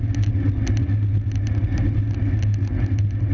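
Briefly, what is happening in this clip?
Steady wind rumble on the microphone of a camera riding along in a bicycle race, with scattered light clicks throughout.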